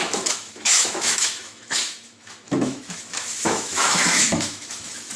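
Stacks of plastic-wrapped food containers being handled and set down, making a series of short crinkling, rustling bursts of plastic about once a second.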